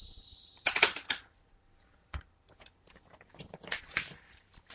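A stapler clacking through a few sheets of paper about a second in, the loudest sound, amid papers rustling and being handled, with a single knock about halfway through.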